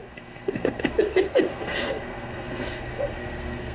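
A man's voice in short bursts of laughter and breathy exclamations, one loud burst near the start and a quick run of pulses about half a second in.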